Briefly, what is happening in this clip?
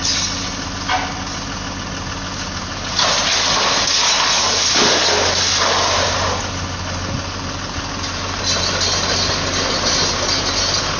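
Wheeled demolition excavator's diesel engine running steadily.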